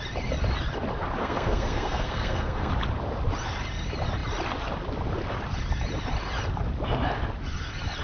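Wind buffeting the microphone in a steady rumbling rush over open shallow water, with small waves lapping beneath it.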